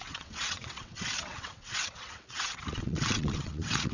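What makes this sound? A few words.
ice saw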